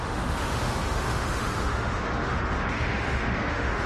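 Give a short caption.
Storm wind and breaking surf: a loud rushing noise that swells and eases in gusts.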